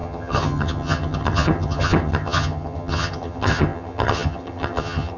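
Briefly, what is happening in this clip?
Chef's knife mincing garlic cloves on a wooden cutting board: irregular taps of the blade on the board, with a few louder chops.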